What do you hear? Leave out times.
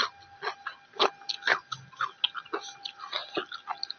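Close-miked wet chewing and lip smacks of someone eating rice and fried tofu with their fingers.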